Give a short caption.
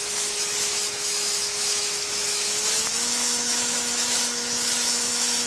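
A radio-controlled model aircraft's motor heard from on board.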